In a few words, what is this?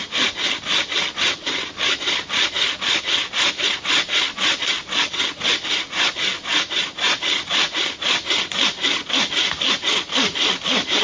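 buck saw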